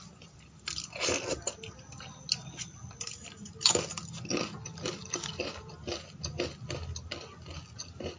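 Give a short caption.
Close-miked chewing of dal and rice, with wet mouth smacks and a few sharper crunches from bites of papad. Fingers squelch through the dal and rice on a steel plate as she mixes the next mouthful.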